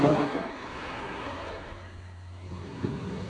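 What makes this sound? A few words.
bow wave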